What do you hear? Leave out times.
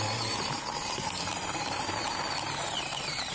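A 1/24-scale FMS FCX24 Power Wagon RC crawler driving: its small electric motor and gears whining over a steady clatter of ticks from the drivetrain and tyres on rough ground.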